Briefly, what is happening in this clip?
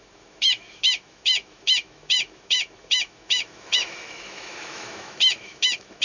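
Male Gunnison's prairie dog giving its mating call.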